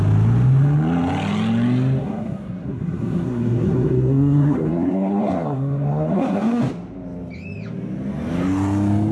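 Sports cars pulling away one after another, first a Lamborghini Gallardo V10, then a BMW M4, then a Porsche 911 convertible. Their engines rev up in repeated rising sweeps, with a short dip in the engine sound about six and a half seconds in.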